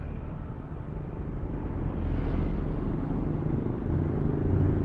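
Road traffic: a passing motor vehicle's engine and tyre noise, growing steadily louder as it comes closer.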